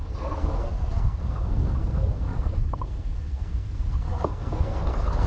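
Wind rumbling on the microphone, with water sloshing and gurgling against the side of a small boat.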